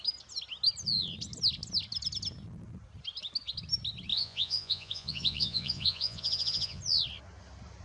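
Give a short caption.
European goldfinches singing: short, high, tinkling twittering phrases over a steady low rumble with a few low thumps.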